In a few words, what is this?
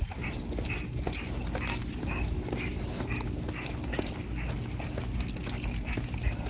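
dog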